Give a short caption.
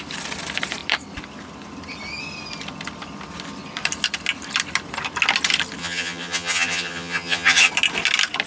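Plastic fan parts being scrubbed by hand in a basin of soapy water: rubbing and scraping, water sloshing, and many small knocks of the plastic against the basin.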